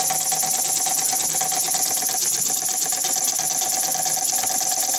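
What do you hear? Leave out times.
Small spool-valve model engine, milled from one piece of aluminium bar stock, running fast: a rapid, even chuffing with a steady hiss of exhausting air or steam.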